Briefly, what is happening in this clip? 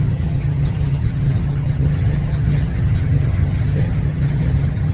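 A freight train's empty flatcars rolling past at speed, making a steady low rumble of steel wheels on the rails.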